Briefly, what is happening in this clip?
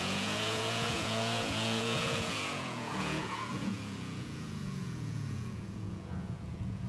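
Race-prepped Chevrolet GMT400 pickup's engine revving hard through a tight turn.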